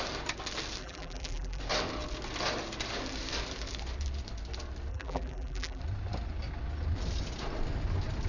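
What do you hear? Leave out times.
A truck converted to run on rails runs steadily, pulling a hopper car that spills crushed-stone ballast beside the track.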